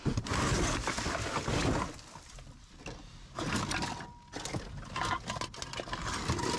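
Glass bottles clinking and clattering against each other and other rubbish as they are dug out of a dumpster. The rattling comes in two long bouts of sharp knocks, with a quieter gap around the middle.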